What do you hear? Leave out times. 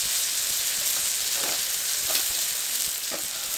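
Thick-cut wagyu steak sizzling on a hot iron plate over a campfire.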